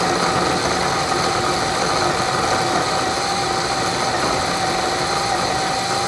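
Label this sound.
blender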